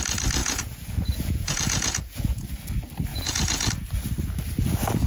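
A camera shutter firing in rapid bursts: three short runs of quick, even clicks, each about half a second long, a second or so apart.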